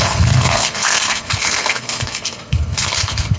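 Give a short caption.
Small plastic building bricks clicking and rattling against each other, with a clear plastic parts bag crinkling, as loose pieces are sorted through by hand. The sound comes in uneven bursts.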